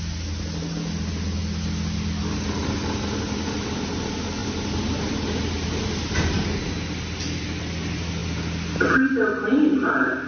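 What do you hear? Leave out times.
Touchless automatic car wash.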